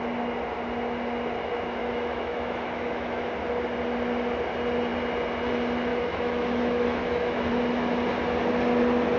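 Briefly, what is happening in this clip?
An EF64 electric locomotive's steady electric hum over a rushing noise, slowly growing louder as the train draws nearer.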